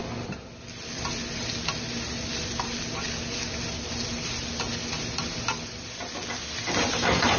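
Julienned carrots sizzling as they stir-fry in a ceramic-coated skillet, turned with wooden chopsticks: a steady frying hiss, with a few sharp clicks near the end.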